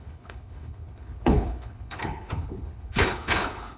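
Pneumatic impact wrench hammering in short bursts on the 21 mm bolts that hold the steering knuckle to the strut, breaking the threadlocked bolts loose. A sharp knock comes about one and a half seconds in, and the bursts grow louder and longer in the last second or so.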